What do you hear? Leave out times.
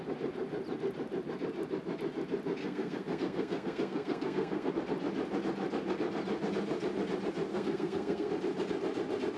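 Prussian T 18 tank locomotive 78 468 working hard up a steep grade: a steady rhythm of exhaust chuffs that grows louder as the engine draws nearer.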